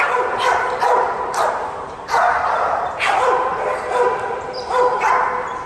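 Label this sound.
dog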